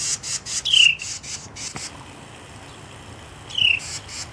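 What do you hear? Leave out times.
Carolina wrens scolding in alarm at a chipmunk near their nest: harsh, rapid rattling calls over and over.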